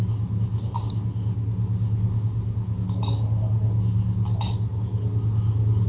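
Three pairs of short, sharp clicks, about two seconds apart, over a steady low hum.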